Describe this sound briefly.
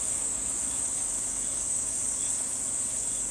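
Steady, high-pitched chorus of cicadas.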